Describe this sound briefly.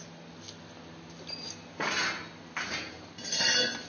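Steel parts clinking, scraping and rattling as a curved steel soil-covering rod is handled and fastened to the frame of a hand-pushed seed drill.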